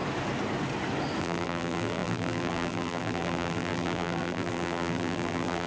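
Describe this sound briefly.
R142 New York City subway train running on elevated track: a loud, steady rumble of steel wheels on rail.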